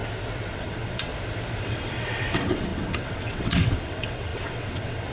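Steady low hum of a heat pump air handler's blower running with the fan switched on. A faint click comes about a second in and a sharper click a little after three and a half seconds.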